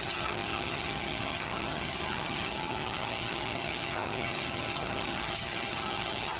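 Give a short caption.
Fishing boat's engine running steadily at sea, a constant drone with a few fixed tones over a low rumble.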